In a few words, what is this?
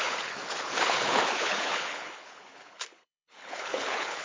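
waves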